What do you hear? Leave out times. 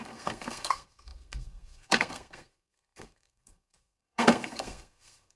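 A cardboard trading-card hobby box being opened and a foil-wrapped card pack pulled out and handled: several short bursts of rustling, scraping and crinkling.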